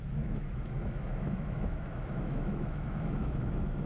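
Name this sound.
vehicle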